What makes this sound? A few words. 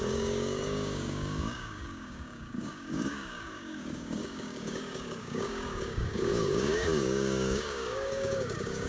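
dirt bike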